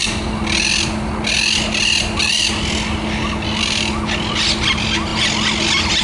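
Harsh, scratchy bird calls, about two a second, then a quicker run of shorter chattering calls from about two and a half seconds in, over a steady low hum.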